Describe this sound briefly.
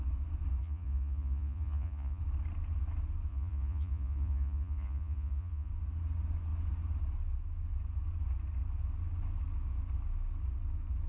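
Mazda MX-5 heard onboard while driving: a steady low rumble of engine, tyres and wind, with no sharp revving.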